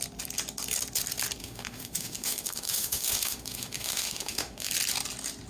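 Plastic wrapping being crinkled and pulled off a Mini Brands capsule ball by hand, in irregular bursts of crackling.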